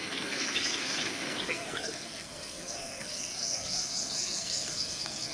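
Outdoor wildlife ambience: many quick high-pitched chirps, busiest in the second half, over a steady hiss.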